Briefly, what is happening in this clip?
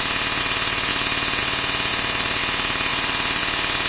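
Steady static hiss with no change in level or character, brightest in the high range.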